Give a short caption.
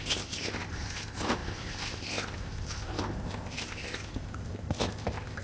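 Footsteps on wet stone ballast in boots with crushed aluminium cans duct-taped to the soles.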